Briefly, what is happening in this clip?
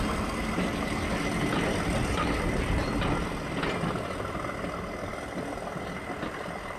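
OO gauge model train hauling tank wagons past at close range: steady motor and running noise.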